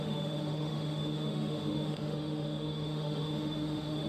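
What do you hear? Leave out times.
Twin-shaft continuous paddle mixer running: the electric motor and worm gearbox driving its paddle shafts give a steady hum with a thin high whine over it.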